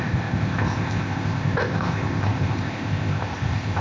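A spoon stirring ridge gourd and potato pieces in an aluminium pot, giving a few light clicks and scrapes against the metal, over a steady low rumble.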